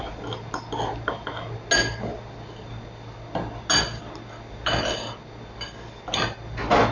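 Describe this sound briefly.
Metal spoon stirring dry flour and sugar in a ceramic bowl, scraping and clinking against the bowl in irregular strokes, with a few louder clinks among the softer scrapes.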